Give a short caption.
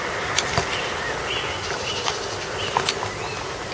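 Outdoor ambience.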